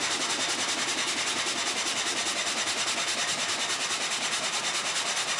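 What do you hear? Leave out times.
Water-powered frame saw running and cutting a log, a whining, chewing, stamping sound of rasping blade strokes in a steady rhythm over the mill's running machinery.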